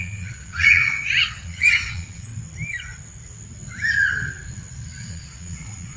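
A series of five or six short, high-pitched squeaky animal calls that rise and fall in pitch, most of them in the first half, over a steady low background hum.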